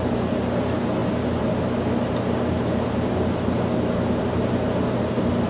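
Steady low hum of room background noise, with one faint tick about two seconds in.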